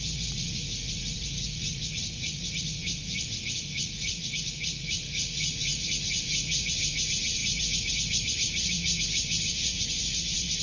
545台灣南投縣埔里鎮暨南大學, NCNU Puli, Taiwan - Cicadas chirping
Cicadas sounds at the campus of National Chi Nan University.
Device: Zoom H2n
Puli Township, Nantou County, Taiwan, September 2015